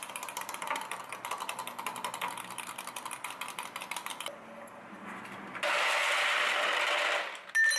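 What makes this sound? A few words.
spoon and ice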